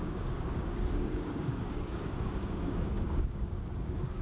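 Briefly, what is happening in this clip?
Wind buffeting the microphone over the rush of waves at the inlet, with boat engines running steadily.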